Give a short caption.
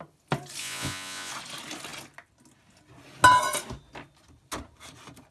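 Water draining from a Miele washing machine's partly unscrewed drain filter, trickling and splashing into a metal bowl in uneven spells.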